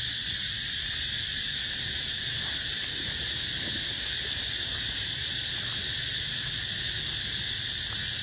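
Insects droning in a steady, unbroken, high-pitched chorus.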